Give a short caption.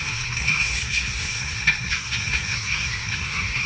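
Insects droning steadily at one high pitch, over a low rumble.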